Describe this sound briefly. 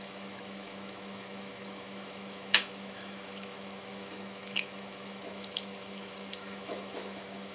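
Soft, wet squishing of hands rubbing thick chili masala paste into whole pearl spot fish in a steel bowl, with scattered small clicks.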